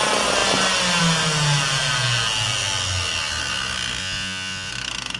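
Craftsman router on a homemade CNC machine, cutting wood as its motor pitch falls steadily while it slows down. It stutters in rapid pulses and fades out near the end: the router is failing, a fault the owner believes came from the speed controller it was run through.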